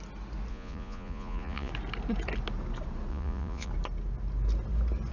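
Low steady rumble in a car cabin, with scattered small clicks and rustles from handling food in a foam takeout box, and a brief faint murmur of a voice a little after two seconds.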